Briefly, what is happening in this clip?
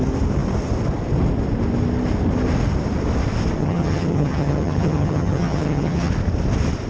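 Sherco SE-R 300 two-stroke enduro motorcycle engine running while being ridden, its pitch rising and falling several times with the throttle.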